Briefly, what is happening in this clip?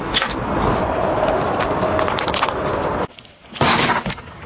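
Car tyre rolling over and crushing small objects one after another: loud crunching, cracking and splintering in several bouts with short quiet gaps between them. The crushed objects include candy-coated chocolates, a bundle of wooden toothpicks snapping, and a zucchini.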